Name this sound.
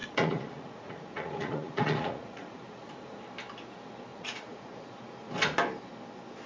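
control arm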